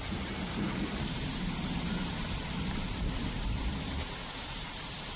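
Thunder rolling and rumbling in the wake of a lightning flash, swelling and easing, loudest about three seconds in, over a steady hiss.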